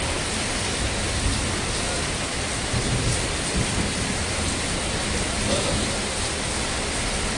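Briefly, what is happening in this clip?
Heavy rain falling steadily, a dense even hiss with a constant low rumble underneath.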